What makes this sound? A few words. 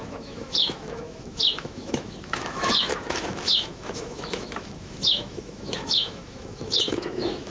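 bird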